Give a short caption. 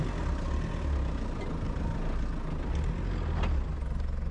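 Toyota Land Cruiser driving on a rough dirt track.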